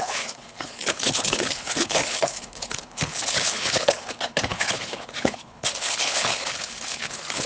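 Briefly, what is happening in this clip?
Cardboard box and plastic wrapping being handled while unpacking, crinkling and rustling in irregular bursts with short pauses.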